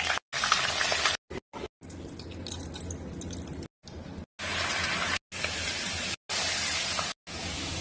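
Hot oil sizzling in a kadai as potato pieces, then whole spices and chopped onion fry, stirred with a wooden spatula. The sizzle stops dead and starts again several times, at quick cuts between short clips.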